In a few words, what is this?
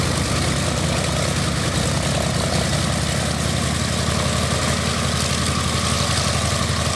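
aircraft engine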